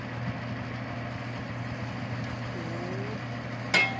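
Heavy construction machinery engine running steadily, with two sharp metallic knocks less than half a second apart near the end.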